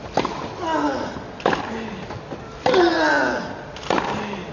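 Tennis rally on grass: rackets strike the ball four times, about every 1.2 s, alternating between the two players. After the first and third strikes comes a player's long grunt that falls in pitch.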